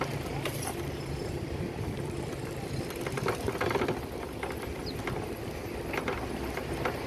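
Outdoor bicycle-ride noise: a steady low rumble with scattered light clicks and knocks.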